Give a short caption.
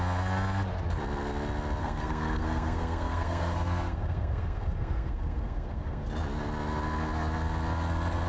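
Suzuki AX100's small single-cylinder two-stroke engine pulling the motorcycle along city streets, its pitch climbing under throttle and dropping back at each gear change.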